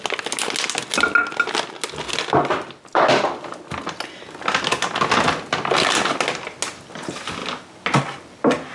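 Plastic bag of fully cooked meatballs crinkling as it is handled, in irregular bursts of rustling.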